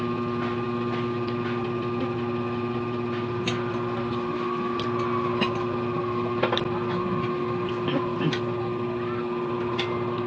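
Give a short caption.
Eating sounds of someone chewing fried pork and stew by hand.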